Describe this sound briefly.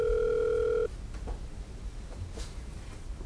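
Telephone ringback tone of an outgoing call.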